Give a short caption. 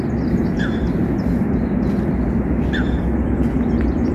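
Outdoor ambience: a steady low rumble.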